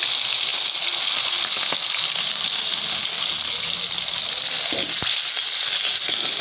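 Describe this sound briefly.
Pangas fish steaks sizzling as they fry in their own rendered fat in a pan.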